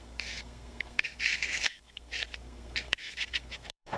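Handling noise: a run of short clicks and scratchy scrapes and rustles over a low steady hum, broken by a brief cut to silence about three and a half seconds in.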